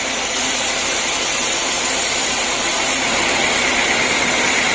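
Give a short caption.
Band sawmill running steadily as its blade saws lengthwise through a teak log.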